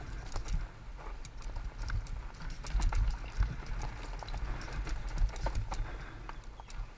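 Fat-tyre mountain bike (Haibike Sduro FullFat Six) rolling fast down a rocky dirt singletrack: a low rumble with irregular clicks and knocks as the tyres hit stones and the bike rattles over the bumps.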